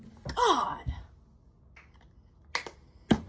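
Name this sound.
footsteps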